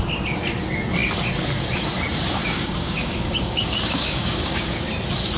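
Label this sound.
leaves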